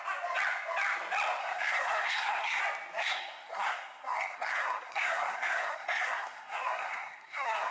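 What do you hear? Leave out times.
Several small dogs and puppies barking and yapping over one another in a dense, unbroken chorus.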